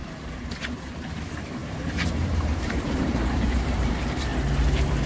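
Water spouting from statue fountains and splashing into small thermal pools, a steady trickling that grows a little louder about one and a half seconds in, with a few faint clicks.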